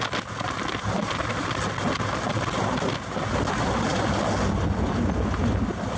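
Wind buffeting the microphone over the low, steady drone of a field of sprint car engines running on the track.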